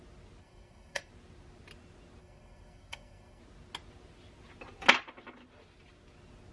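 Light clicks of tools and small carburetor parts being handled during a carburetor strip-down: four separate clicks, then a louder brief clatter about four and a half seconds in with a few trailing ticks.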